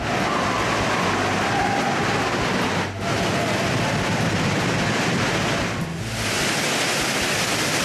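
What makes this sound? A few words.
waterfall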